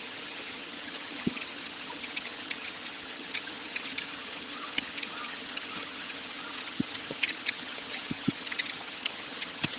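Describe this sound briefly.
Snow falling on the moor: a steady hiss with many scattered light ticks and taps as flakes and drops strike reeds, water and the boardwalk.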